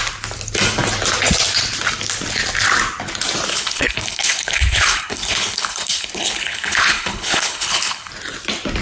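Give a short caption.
Slime, putty slime mixed into store-bought slime, being squeezed and kneaded by hand: irregular wet squishes and crackling pops.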